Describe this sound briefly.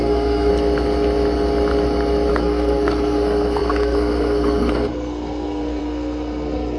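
Nespresso Vertuo capsule coffee machine brewing.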